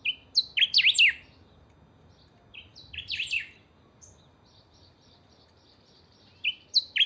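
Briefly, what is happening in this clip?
Caged picahueso (pepitero gris, greyish saltator) singing in full voice.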